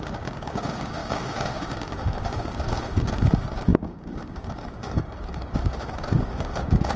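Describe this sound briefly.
A World Class Fireworks Paparazzi ground fountain burning.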